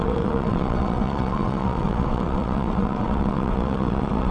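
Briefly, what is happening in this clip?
Steady road noise inside a car's cabin at highway speed.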